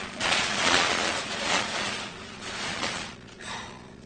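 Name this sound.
plastic bag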